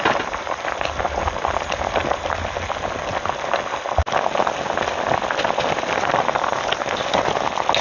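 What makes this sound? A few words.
boiling pot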